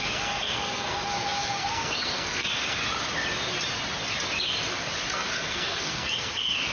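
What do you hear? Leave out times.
Several birds chirping and whistling with short, scattered calls.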